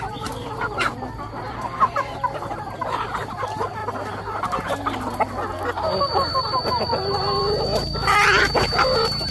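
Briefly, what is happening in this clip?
Chickens clucking.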